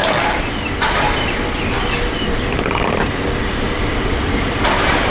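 Steady low rumble of a fishing boat's engine running. A few short bursts of clatter and rustle come over it, near the start, about three seconds in, and near the end, as fish are handled on ice.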